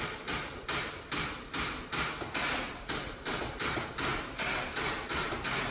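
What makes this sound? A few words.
hammer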